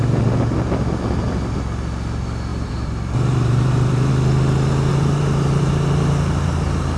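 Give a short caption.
Triumph Street Twin 900's 900 cc parallel-twin engine running steadily under a rider at road speed.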